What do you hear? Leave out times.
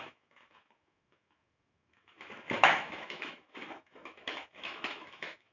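Cookie packaging crinkling and rustling as it is handled and torn open.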